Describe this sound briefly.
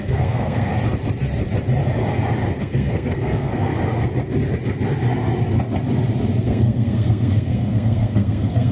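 M250 series Super Rail Cargo freight electric multiple unit passing at close range, its wheels rumbling on the rails with a regular pulsing beat.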